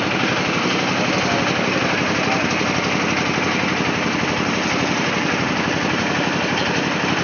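An engine running steadily, a continuous drone with a fast low pulse and no change in level.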